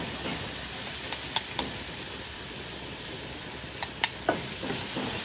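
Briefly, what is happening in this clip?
Chopped spring onions sizzling in oil in a wok while a wooden spatula stirs them, its strokes knocking and scraping on the pan.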